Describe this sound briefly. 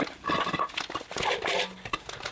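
A well pressure tank scraping across a concrete floor as it is slid over.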